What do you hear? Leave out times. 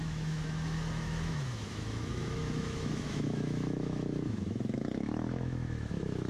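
ATV engines revving hard while the quads churn through a deep mud hole, the engine pitch repeatedly rising and falling as the riders work the throttle.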